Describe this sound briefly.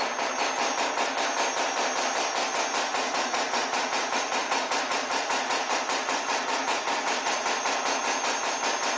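Silicon high-speed press cycling continuously.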